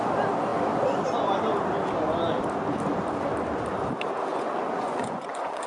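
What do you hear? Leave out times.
Indistinct voices of several people over a steady rush of outdoor background noise.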